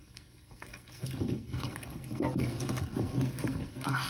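Handling noise from about a second in: cloth rustling and small irregular knocks as a wire roasting rack carrying a roast duck is gripped with towels and shifted in a stainless steel roasting pan. The sharpest knock comes about midway.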